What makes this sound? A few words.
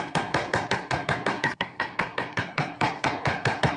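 mallet and chisel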